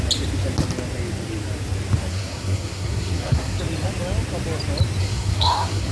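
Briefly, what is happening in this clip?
Volleyball being hit and bouncing: a series of separate sharp slaps, irregularly spaced.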